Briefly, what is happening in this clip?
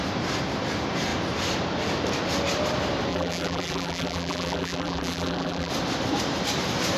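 Steady, loud rumbling construction-site background noise with scattered light clicks and scrapes.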